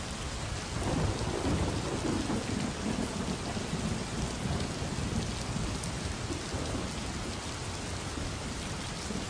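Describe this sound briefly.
Steady heavy rain with two rolls of thunder.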